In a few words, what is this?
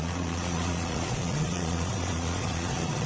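excavator engine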